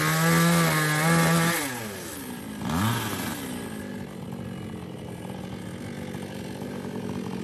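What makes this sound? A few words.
chainsaw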